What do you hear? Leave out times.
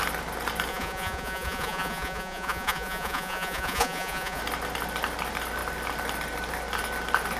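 An air-blown lottery ball machine running: a steady blower sound with a constant high whine, and the plastic balls ticking and clattering against the clear dome.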